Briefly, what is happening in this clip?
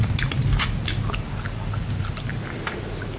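Someone chewing and sucking a hard tablet candy close to the microphone.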